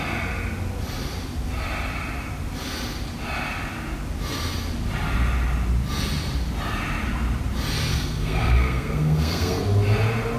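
A man breathing deeply in and out through his nose, a steady rhythm of hissing inhales and exhales: slow cool-down breathing after a workout.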